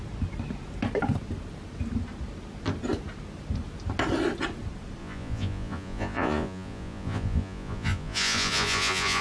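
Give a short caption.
Kitchen knife knocking on a wooden cutting board as golden kiwi is cut.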